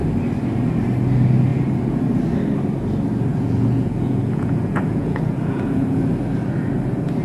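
A steady low mechanical hum, with two light clicks a little past halfway.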